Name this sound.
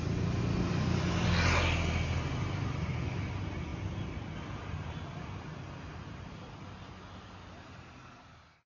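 vehicle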